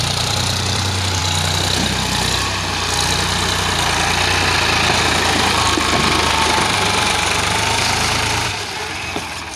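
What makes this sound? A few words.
tractor engine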